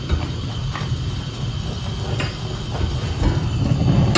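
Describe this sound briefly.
Hot water poured from a kettle into a stainless steel saucepan.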